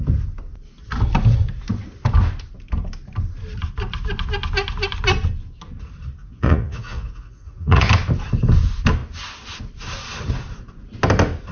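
Mahogany boards knocking and sliding on a wooden workbench as they are set edge to edge. About four seconds in, a one-handed bar clamp clicks rapidly as it is squeezed tight across them.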